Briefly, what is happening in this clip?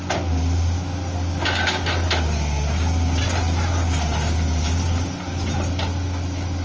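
Komatsu hydraulic excavator's diesel engine running under load.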